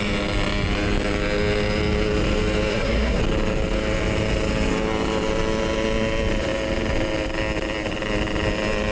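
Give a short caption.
Two-stroke Yamaha motorcycle engine running at a steady cruise, heard from the rider's seat.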